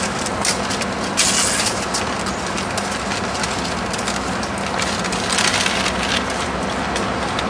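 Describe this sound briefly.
Steady city street background: a low traffic hum.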